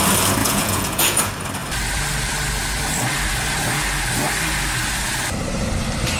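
Car engine running and revving, with two sharp loud bursts about a second in.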